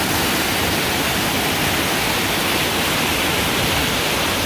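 A small creek waterfall close by, whitewater pouring over rocks: a loud, steady, noisy rush of water.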